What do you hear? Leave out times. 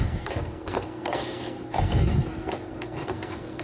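Spatula scraping thick cookie dough off a stand mixer's flat beater.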